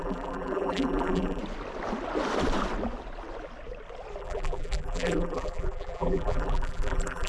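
Stream water sloshing and splashing close to the microphone, rising and falling, with a few sudden sharp splashes about halfway through and near the end.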